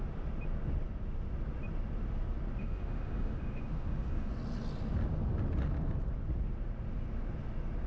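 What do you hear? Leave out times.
Car driving at speed on a highway: steady road and wind noise, heaviest in the low rumble.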